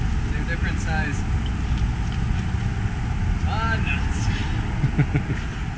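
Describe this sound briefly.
Outdoor background sound.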